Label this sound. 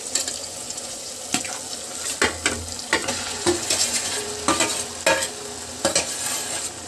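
spatula stirring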